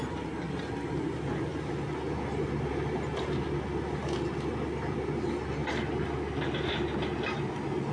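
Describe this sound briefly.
Kobelco SK200 hydraulic excavator's diesel engine running steadily under load while digging a ditch in wet mud, with a steady tone that comes and goes as the arm works. Several sharp clanks from the bucket and its linkage.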